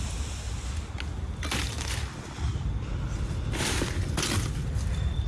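A hand sickle's blade slashing through weed stems: two sharp cutting strikes, about one and a half seconds in and again about two and a half seconds later, over a low steady rumble.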